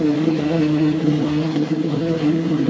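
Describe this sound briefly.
Small model-aircraft engine running steadily, a constant buzzing note with slight wavers in pitch.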